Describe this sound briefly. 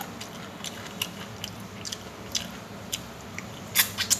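Close-up eating sounds of someone chewing chicken and rice: many small wet clicks and smacks.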